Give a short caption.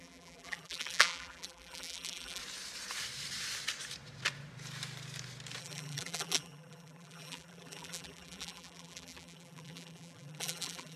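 Paper being handled and wiped with a cloth: newspaper and printout sheets rustling and crinkling, with scattered sharp clicks and taps. A low steady hum runs underneath.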